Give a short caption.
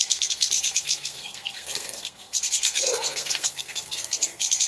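European goldfinches and a serin bathing in a shallow water dish: repeated bursts of wing-fluttering splashes.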